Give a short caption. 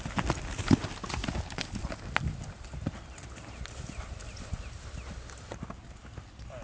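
A horse's hoofbeats on sandy arena footing as it lopes under a rider.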